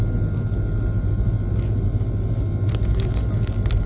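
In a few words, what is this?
plastic packaging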